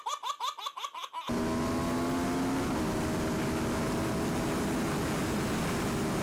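A baby's laughter in short bursts, cut off about a second in by an Aprilia RSV4's V4 engine running steadily at freeway speed, around 115–120 mph, under heavy wind rush. The engine note dips slightly at first, then holds steady.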